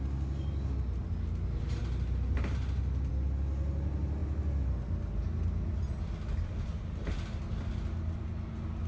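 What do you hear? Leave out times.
Diesel engine and running noise of an ADL Enviro 400 double-decker bus, heard from inside the passenger saloon.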